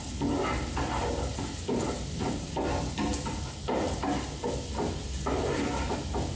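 Chopped peppers frying in oil and butter in a pan, sizzling steadily, while a utensil stirs them with repeated scraping strokes against the pan, about one or two a second.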